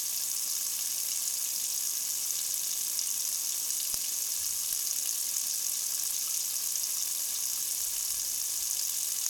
Sound effects > Objects / House appliances
For this upload I placed a Rode M5 microphone (connected to a Zoom H4n multitrack recorder) roughly 18 inches away from a faucet with water running out of it, into a metal kitchen sink. I then used Audacity to normalize the audio and prepare it for sharing with the world.